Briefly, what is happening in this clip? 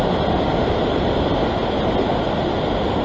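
Ocean surf breaking and washing over shoreline rocks: a steady, even rushing noise, with wind buffeting the microphone.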